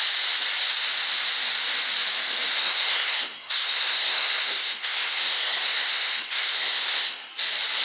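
Compressed-air spray gun hissing steadily as it sprays Partall #10 mold release. The trigger is let off for brief moments a few times, about three and a half seconds in and again near the end.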